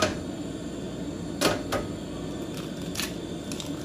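Eggshells knocked and cracked against a griddle. There is a sharp knock right at the start, two more about a second and a half to two seconds in, and a faint one near the end, over a steady hiss from the lit propane stove.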